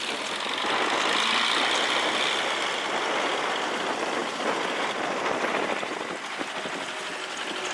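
MTZ-82 tractor's diesel engine running steadily close by, a dense, even engine noise.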